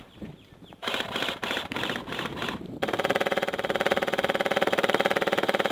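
Airsoft gun firing on full auto: rapid shots in short runs from about half a second in, then a long unbroken burst of rapid shots from about halfway through.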